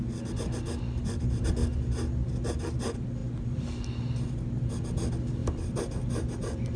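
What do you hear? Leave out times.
Graphite pencil scratching across drawing paper in short, irregular sketching strokes.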